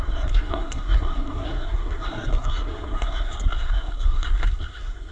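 Wind rumbling on a rider-mounted camera's microphone while an electric mountain bike rides over rough trail, with scattered sharp clicks and rattles from the bike.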